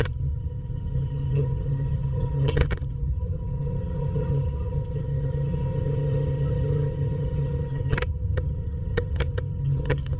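Bobcat E10 mini excavator's diesel engine running steadily, with a steady high whine over it. Sharp knocks and clanks come near the start, about two and a half seconds in, and in a quick cluster near the end.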